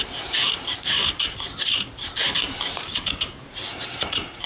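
Fixed-blade knife shaving thin curls down a wooden stick to make a feather stick: a series of short scraping strokes, about two a second.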